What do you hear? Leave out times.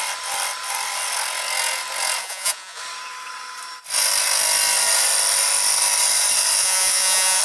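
A gouge cutting a spinning sugar maple crotch blank on a wood lathe, a steady rough scraping that swells and drops as the tool takes passes.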